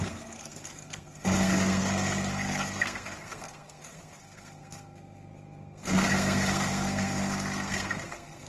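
A 2 HP electric motor drives a Kelani Komposta KK100 compost shredder, which runs with a steady hum. Twice, about one and a half seconds in and again about five and a half seconds in, it loads up with a loud chopping racket for a couple of seconds as leafy green branches are fed in and shredded.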